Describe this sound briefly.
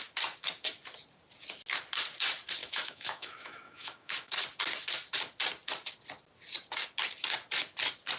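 A deck of tarot cards being hand-shuffled.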